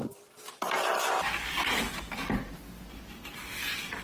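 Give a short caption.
Cardboard pizza box handled on a table: a few sharp knocks and rustles.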